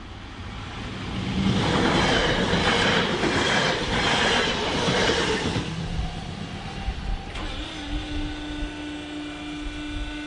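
A DB class 442 Talent 2 electric multiple unit passes close by at speed, its wheels rumbling and clattering in a regular beat for about four seconds before it recedes. From about seven and a half seconds in, a steady humming tone sounds.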